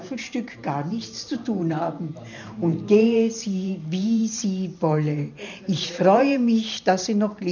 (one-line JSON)
{"title": "graz i. - rosi mild spricht joachim ringelnatz", "date": "2009-11-26 23:05:00", "description": "rosi mild spricht joachim ringelnatz", "latitude": "47.07", "longitude": "15.44", "altitude": "361", "timezone": "Europe/Vienna"}